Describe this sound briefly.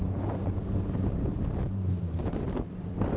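Albatross runabout's Coventry Climax engine running steadily at speed, under a rush of wind on the microphone and water along the hull, with frequent knocks as the boat slaps through waves.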